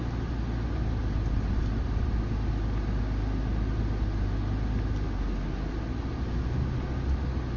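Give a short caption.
Truck engine heard from inside the cab, pulling slowly along a snow-covered road.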